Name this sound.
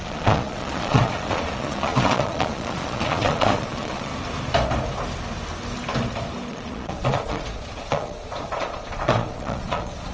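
rocks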